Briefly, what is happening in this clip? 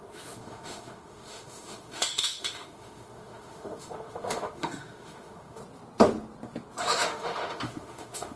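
Metal clanks and knocks of chain and pulling clamp during a frame-machine pull on a car's trunk lid.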